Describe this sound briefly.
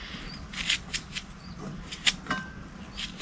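A knife cutting a peeled onion held in the hand, making quiet, irregular crisp clicks and snicks as pieces are cut off.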